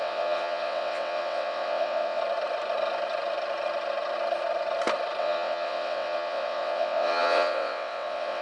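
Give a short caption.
A radio-controlled Volvo L250 wheel loader's electric drive and hydraulic pump running with a steady whine. The whine dips in pitch and recovers several times as the fork moves the weight.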